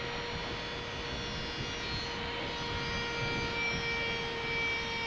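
Small hand-held router with a 6 mm bit spinning, a faint, steady whine. A few higher tones join about two and a half seconds in.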